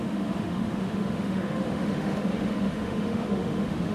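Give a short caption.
Translohr rubber-tyred tram on Michelin tyres running slowly past, over a steady low hum.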